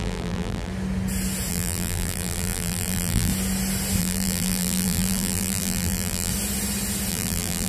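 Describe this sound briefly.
Railway station ambience: a steady low hum and rumble.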